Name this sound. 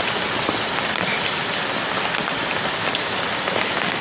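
rain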